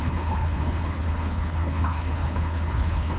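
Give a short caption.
Steady running rumble of an R68A subway car heard from inside the car as it pulls into a station, with faint steady whines above the rumble.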